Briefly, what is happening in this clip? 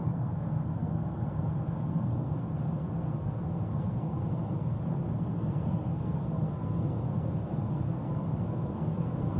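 Steady low rumble inside the cabin of a Boeing 777-200ER in flight: engine and airflow noise heard from a window seat in the last row.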